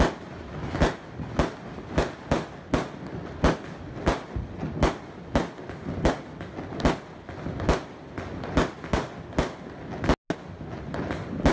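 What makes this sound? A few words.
fireworks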